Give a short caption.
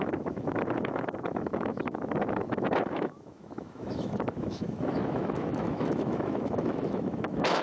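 Wind from an approaching dust storm buffeting the microphone in irregular gusts.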